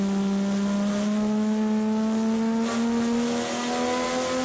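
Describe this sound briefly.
Toyota Supra's big single-turbo inline-six at full throttle, revs climbing steadily through the gears.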